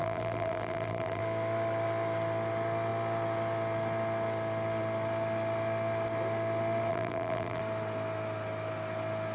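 A motorboat's engine running at a steady speed: a constant low drone with a steady whine above it.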